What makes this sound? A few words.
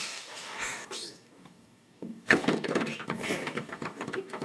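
cat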